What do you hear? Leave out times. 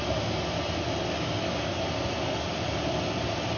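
Steady pink-noise test signal played through JBL SRX815 loudspeakers, the measurement signal for a Smaart analyser while the top cabinets are being equalised.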